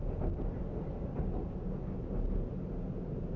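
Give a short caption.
Steady low rumble of a moving diesel express train heard from inside the passenger cabin: engine and wheels on the track.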